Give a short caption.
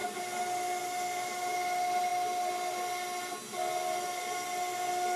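CNC router's spindle whining steadily as the bit engraves into an MDF board, with the stepper motors whirring and changing pitch as the head moves.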